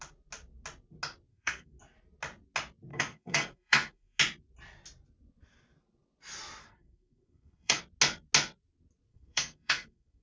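Hammer driving a stubborn small nail into the wall: runs of sharp strikes, about three a second, broken by short pauses, with one brief rushing sound about six seconds in.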